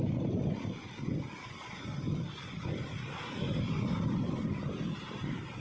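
Waves breaking and washing through the shallows, with gusty wind rumbling on the microphone in irregular swells.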